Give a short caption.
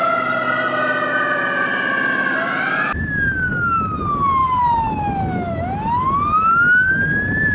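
Fire truck sirens on emergency response, wailing in slow repeated rises and falls, with several sirens overlapping in places.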